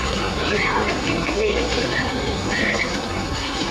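Ducklings peeping: a scattered series of short, high calls, some rising and falling, with one wavering call near the middle.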